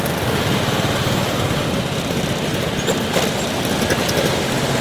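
Street traffic: a steady low rumble of motorbike engines and tyre noise on the road.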